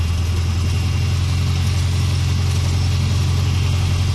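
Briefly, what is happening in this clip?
Cessna 150's four-cylinder Continental O-200 engine and propeller running at low power, heard inside the cabin as a steady low drone while the plane rolls on grass after landing.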